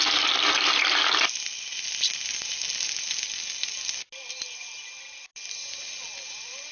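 Salted peda fish (salted mackerel) frying in hot oil in a wok: a dense sizzle that drops suddenly about a second in to a quieter, thinner sizzle, broken twice by brief gaps.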